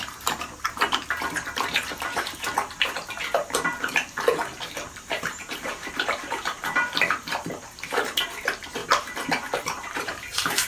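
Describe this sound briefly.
A dog lapping and slurping runny ragi malt porridge from a stainless steel bowl, as a long run of quick, irregular wet laps.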